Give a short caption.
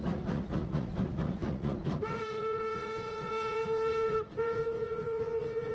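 Two 1875 wood-burning steam locomotives working hard up a steep grade, their exhaust chuffing quickly and heavily.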